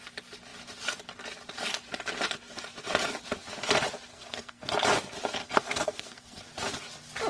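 Mailing packaging crinkling and rustling in irregular bursts as a package is handled and opened by hand.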